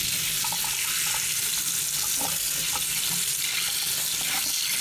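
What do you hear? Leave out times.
Cold water running steadily from a kitchen faucet into a stainless steel sink, splashing over raw duck breasts held in the stream as they are rinsed.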